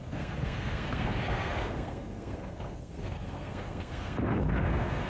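Low rumble on an old film soundtrack, then a sudden heavy explosion about four seconds in that fades out slowly.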